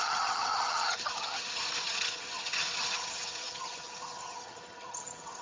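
An African elephant browsing in bushes: a burst of leaves and branches rustling for about a second, a single sharp snap, then shorter rustles. Small birds chirp faintly in the second half.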